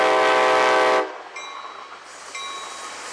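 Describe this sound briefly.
Nathan K5LA chime horn of an Altamont Commuter Express locomotive sounding the grade-crossing signal.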